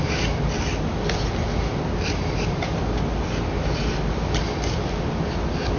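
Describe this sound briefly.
Marker pen tip rubbed along the edges of cardstock pieces, making faint scratching strokes, with the card sliding and rustling as the pieces are handled and a few louder swishes of paper.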